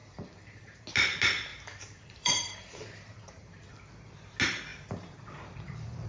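Metal spoons and forks clinking and scraping against ceramic bowls as children eat. There are several sharp clinks, each with a short ring, the loudest a little over a second in, around two and a half seconds and near five seconds.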